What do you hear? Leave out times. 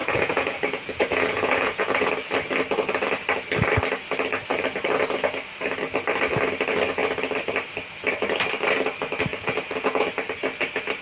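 Popcorn popping in the kettle of a 12-volt popcorn machine: a dense, continuous crackle of kernels bursting over a steady hiss.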